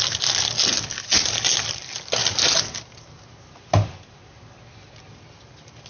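Foil trading-card pack wrapper crinkling and tearing as it is opened, in a run of rustling bursts for about three seconds. About three and a half seconds in comes a single short knock.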